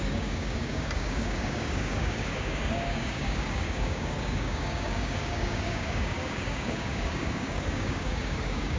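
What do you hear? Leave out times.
Steady wash of small waves breaking on a sandy beach, with wind rumbling on the microphone and faint voices in the background.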